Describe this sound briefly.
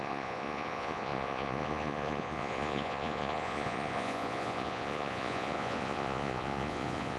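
Volvo motor grader's diesel engine running under load as the machine drives, its revs rising and falling with a high whine that climbs and drops with them.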